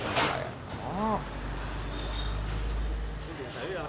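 A short hiss and a brief vocal sound in the first second and a half, then a steady low rumble lasting about two seconds.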